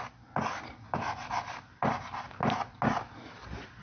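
Chalk writing on a blackboard: about half a dozen short, sharp taps and scratches, each stroke separate.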